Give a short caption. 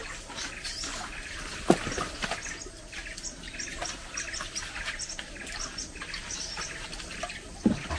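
Small splashes and drips of water in short, scattered bursts as a surface lure is worked on a bamboo pole for snakehead.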